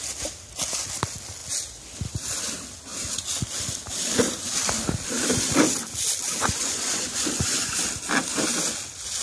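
Footsteps crunching and rustling through dry leaves and brush, irregular crunches throughout, thickest in the second half.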